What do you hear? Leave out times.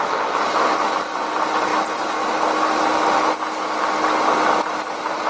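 Komatsu PC78MR-6 compact excavator's diesel engine running steadily.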